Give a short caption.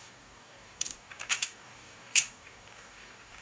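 Plastic clicks and clacks of a Rubik's Snake's wedge segments being twisted into new positions, irregular and spread out.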